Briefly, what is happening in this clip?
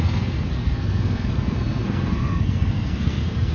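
Busy street ambience: a steady low traffic rumble with faint voices in the background.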